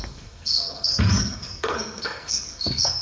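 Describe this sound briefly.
Basketballs bouncing on a hardwood gym floor, several irregular thumps with a short echo after each, mixed with high sneaker squeaks on the floor.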